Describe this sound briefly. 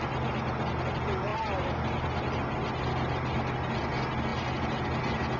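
A steady engine hum runs throughout, with indistinct voices and chatter over it.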